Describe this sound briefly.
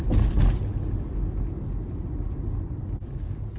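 Steady low rumble of a car's road and engine noise heard from inside the cabin while driving.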